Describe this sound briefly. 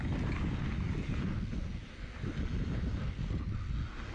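Wind buffeting the microphone of a camera on a downhill mountain bike at speed, over the rumble of tyres and the bike rattling down a dirt singletrack, with a few sharp knocks from bumps.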